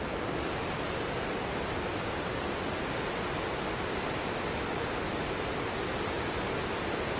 Next to dam
Zoom H4n + Rode NT4